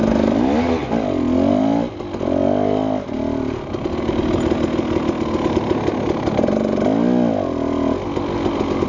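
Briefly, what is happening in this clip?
Husqvarna 300 two-stroke dirt bike engine, heard from on board, revving up and down over and over as it is ridden along a rough, twisting trail.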